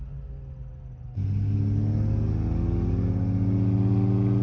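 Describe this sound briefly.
Stock V6 car engine at full throttle, pitch climbing through the gears and falling back at each upshift, over two hard pulls with a short lull between.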